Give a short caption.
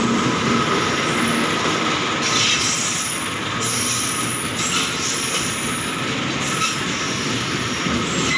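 Container freight train passing through a station at speed, its wagons rumbling and rattling over the rails with a steady high wheel squeal.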